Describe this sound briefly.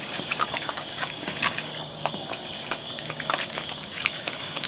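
Raccoons eating dry cat food kibble from a bowl.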